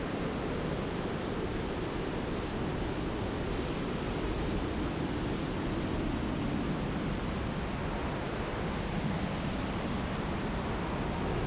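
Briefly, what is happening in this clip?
Steady wind rushing and buffeting over a GoPro action camera's microphone in paraglider flight.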